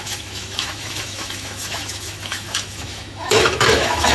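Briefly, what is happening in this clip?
Steel pots and dishes clattering as they are washed and set into a dish basket, in two bursts.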